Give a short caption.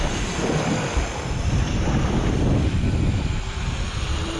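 Wind buffeting the microphone over sea water splashing against a boat's hull: a dense, rough rush with a heavy low rumble.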